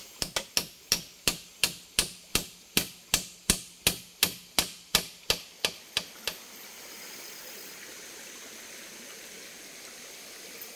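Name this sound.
hammer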